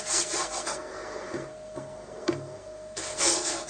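A large wet mop brush swept across Saunders Waterford watercolour paper, each stroke a soft rubbing swish, as the sheet is wetted with clean water for the sky. A short tick about two and a half seconds in.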